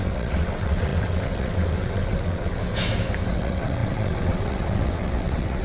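Yamaha XT600E's air-cooled single-cylinder four-stroke engine idling steadily, with a short hiss about two and a half seconds in.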